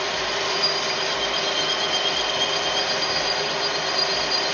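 Metal lathe running, its chuck spinning a workpiece as the tool turns it under flowing coolant. A steady machine hum and hiss, with a few high steady tones over it.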